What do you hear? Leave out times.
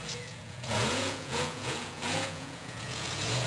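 Monster truck engine revving hard in repeated bursts, its pitch climbing and falling again several times as the truck drives.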